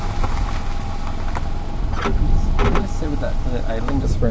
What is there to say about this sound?
car tire on gravel rear cu blyth 21 6 12
Slowly driving on gravel road, mic close to wheels, Blyth, Ontario (2012). Sony M10.